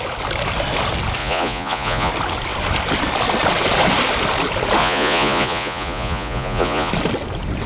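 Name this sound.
water splashing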